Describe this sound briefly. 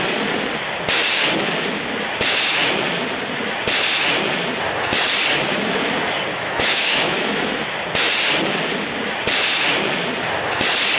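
TOS-1A Solntsepyok heavy flamethrower system firing a ripple salvo of rockets.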